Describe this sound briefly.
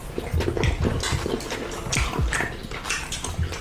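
Close-up eating sounds: wet chewing and lip-smacking, with fingers picking at fish in pepper soup, as irregular short smacks and clicks.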